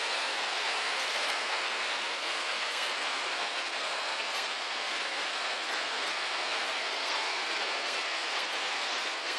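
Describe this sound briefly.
Steady rushing roar of fast water, the river running through the gorge, carrying unchanged with no breaks.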